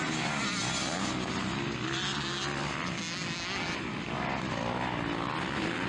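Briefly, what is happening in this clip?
Motocross bike engines revving on the track, the pitch rising and falling as the riders accelerate and back off.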